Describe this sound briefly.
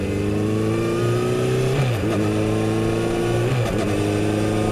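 Kawasaki Z900RS inline-four on its stock exhaust, under way.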